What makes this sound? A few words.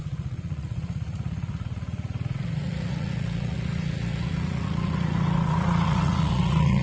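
motorcycle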